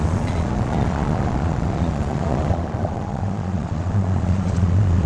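Outdoor road traffic noise with wind buffeting the microphone; a low engine hum builds in the second half and stops suddenly near the end.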